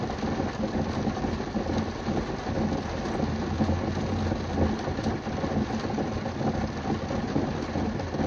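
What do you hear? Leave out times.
Rain hitting a car's roof and windows, heard from inside the car: a dense, steady patter of drops.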